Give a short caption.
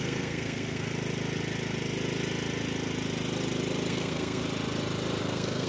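Lawn tractor's small engine running steadily while towing a box trailer across the grass.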